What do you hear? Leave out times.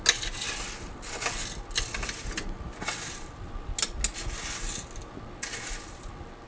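A metal spoon stirring freshly roasted coffee beans in a metal tray: the beans clatter and rattle against the metal in repeated, uneven bursts.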